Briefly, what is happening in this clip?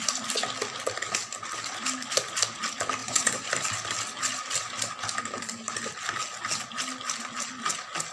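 Hand whisk beating a runny egg-and-oil batter in a plastic bowl: fast, steady strokes knocking against the bowl.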